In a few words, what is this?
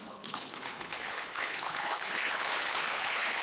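applause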